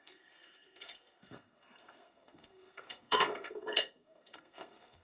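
Scattered clicks and knocks of tools and fittings being handled during plumbing work, then a loud metallic clatter lasting under a second about three seconds in.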